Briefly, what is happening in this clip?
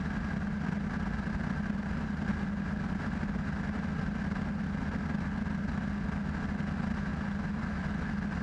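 Light aircraft's engine and propeller running at a steady, unchanging drone, heard from inside the cabin in level cruise on approach.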